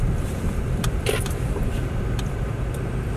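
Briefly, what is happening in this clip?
Car running, heard from inside the cabin as it moves slowly: a steady low engine and road rumble.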